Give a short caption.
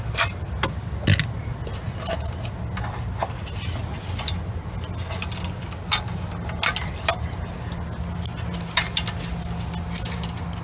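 Small metal clicks and jingles, irregular and scattered, as the governor rod and two small steel springs are unhooked from the governor arm and throttle linkage of a 212cc Predator engine. A low steady hum runs underneath.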